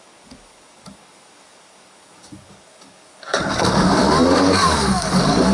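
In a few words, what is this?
outboard motor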